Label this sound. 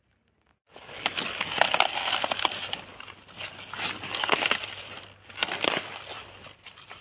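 cauliflower cutting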